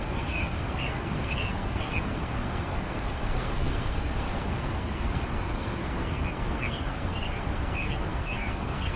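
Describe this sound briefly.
Steady rushing of a river in the background.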